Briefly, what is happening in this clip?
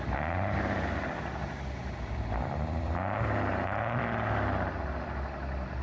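Mercedes diesel engine running hard at steady revs.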